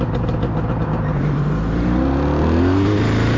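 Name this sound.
motorcycle engine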